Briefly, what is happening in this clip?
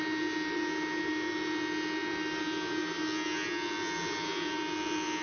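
Forte SX-533 thickness planer running, a steady mechanical drone with a low hum and a faint high whine.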